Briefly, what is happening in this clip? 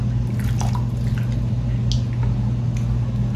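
Broth being sipped from a small ceramic bowl and ladled into it from a large bowl of ramen, with pouring, dripping and light clinks of the metal ladle.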